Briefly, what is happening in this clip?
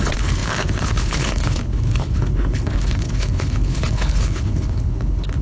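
Plastic packaging crinkling and crackling as it is handled, including a bubble-wrap bag.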